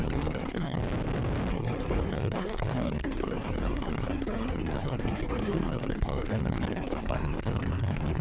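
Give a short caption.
Snowmobile engine running steadily at travelling speed, loud, mixed with wind rushing over the microphone.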